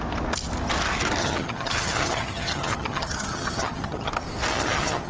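Pump-action water pistols squirting paint, with repeated bursts of spraying and splattering against boards.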